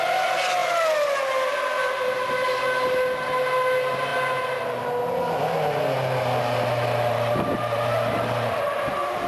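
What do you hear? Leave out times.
Formula 1 cars' 2.4-litre V8 engines running at high revs.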